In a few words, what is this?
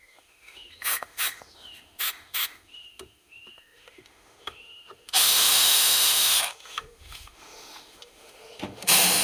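wiper motor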